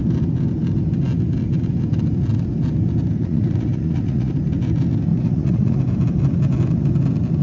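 Jet airliner cabin noise in flight: a loud, steady, low rumble of engines and rushing air, heard from inside the cabin.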